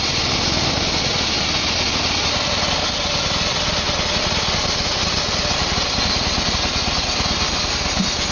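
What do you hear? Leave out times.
Vertical band sawmill running steadily, its blade cutting teak logs, with a low hum from the drive under the blade noise.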